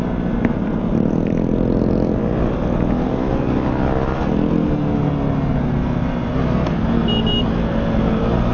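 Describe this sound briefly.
Motorcycle engine heard from the rider's seat, its pitch rising and falling with the throttle through the ride, over steady wind rumble on the microphone.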